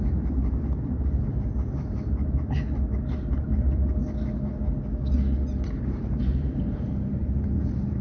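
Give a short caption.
Caucasian Ovcharka panting after a lot of exercise.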